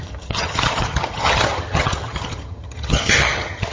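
Scissors snipping through a plastic bag of frozen sardines in a run of irregular clicks, then the bag's plastic crinkling in a short rustle as it is lifted, a little after three seconds in.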